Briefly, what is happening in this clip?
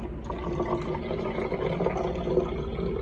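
Juice pouring from a plastic bottle into a water bottle, splashing and gurgling as it fills.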